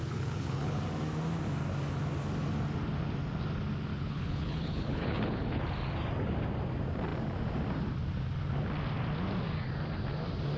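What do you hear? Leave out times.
Two-stroke stand-up jet ski running at speed on the river, a steady engine note under the rush of spray and wind.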